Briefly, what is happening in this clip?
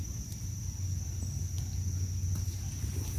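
Steady high-pitched drone of insects over a low steady rumble, with chickens faintly clucking nearby.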